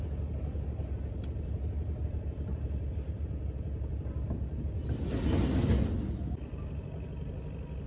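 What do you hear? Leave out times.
Steady drone of an engine running nearby.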